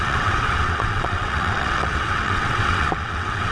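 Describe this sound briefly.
Suzuki sport motorcycle riding at speed: a steady engine drone under heavy wind rush on the camera.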